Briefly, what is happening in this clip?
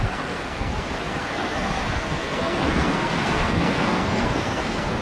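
Sea waves washing and breaking against shoreline rocks, with wind on the microphone.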